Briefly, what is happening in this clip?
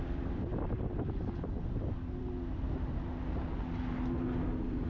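A moving road vehicle's engine running steadily under a heavy low rumble of road and wind noise, heard from on board.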